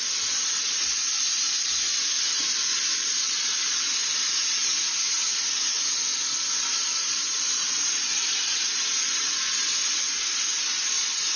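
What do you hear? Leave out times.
Sauber Brilliance steam cleaner jetting steam in a steady hiss.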